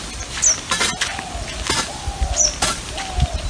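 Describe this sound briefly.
Birds calling: a short falling note repeated over and over.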